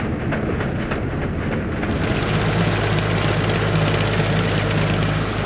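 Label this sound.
tractor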